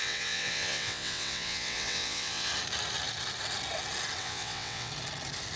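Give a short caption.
Wilesco D36 toy steam roller's small single-cylinder steam engine running, with a fast, even clatter of exhaust chuffs and mechanism ticks as it drives along.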